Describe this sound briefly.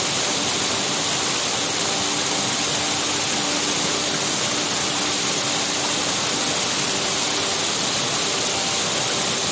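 Waterfall: water rushing steadily down a rocky cascade.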